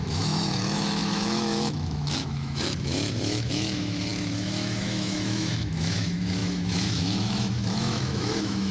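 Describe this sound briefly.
Monster truck engines running hard and revving during a race, their pitch repeatedly climbing and dropping as the drivers get on and off the throttle.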